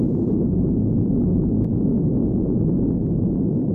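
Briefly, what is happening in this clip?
Steady, muffled low rumble of a Kawasaki Ultra jet ski running over choppy water, engine and rushing water blended together, picked up by a camera mounted on the craft.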